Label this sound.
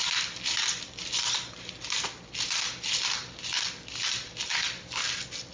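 salt grinder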